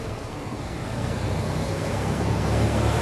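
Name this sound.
car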